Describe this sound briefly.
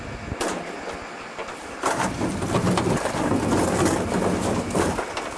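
Norba RL200 rear-loading garbage truck emptying a wheelie bin into its hopper.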